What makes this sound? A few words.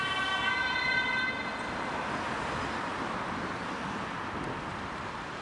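ambulance siren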